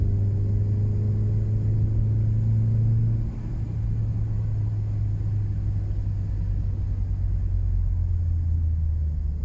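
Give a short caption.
BMW E36's engine running at steady low revs.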